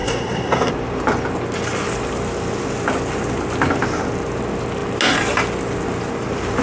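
A metal spoon folding spinach into a simmering curry in a skillet: a steady low sizzle with scattered clinks and scrapes of the spoon against the pan, the sharpest clink a little past halfway.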